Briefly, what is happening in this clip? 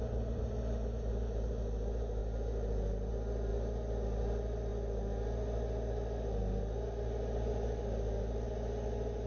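Diesel engine of heavy earthmoving machinery running steadily, with a strong low hum and a mid-pitched whine held at an even pitch.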